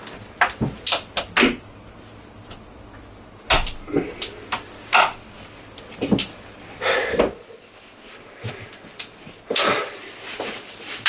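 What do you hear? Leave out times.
Irregular clicks and knocks of a front door and its latch being handled, mixed with short rustles of a backpack being moved and set down.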